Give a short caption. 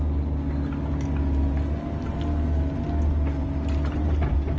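Bobcat E45 compact excavator digging in rocky ground, heard from the operator's seat: its diesel engine runs steadily under load with a steady whine from the hydraulics. Over it the bucket scrapes and clanks against rock and stone again and again.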